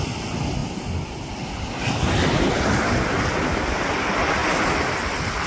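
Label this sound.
ocean waves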